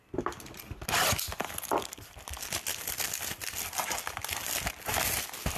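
Trading card packaging crinkling and tearing as a Bowman Draft box and its foil packs are unwrapped and handled: a dense run of crackles with louder rips about a second in, near two seconds and near five seconds.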